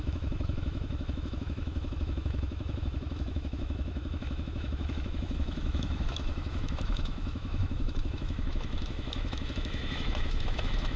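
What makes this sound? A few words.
motorcycle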